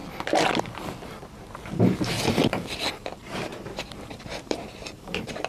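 Light clicks, taps and rustles of a plastic supplement tub and scoop being handled as pre-workout powder is scooped out.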